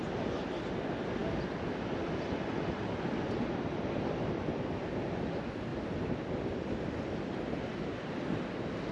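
Steady street din of traffic and crowd voices blending into one even rumble.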